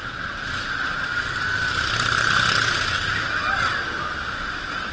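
Motorcycle engine running as the bike circles the vertical wooden wall of a wall of death, swelling to its loudest about halfway through as it passes by.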